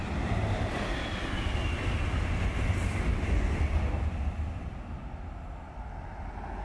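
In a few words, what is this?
train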